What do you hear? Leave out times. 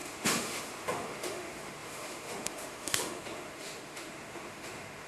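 Motorised ceiling-mount projector trolley running along its overhead rail, a steady mechanical sliding rumble with a low hum.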